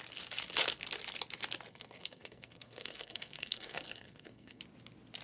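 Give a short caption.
Foil wrappers of Panini Prizm football card packs crinkling and tearing as they are pulled open by hand.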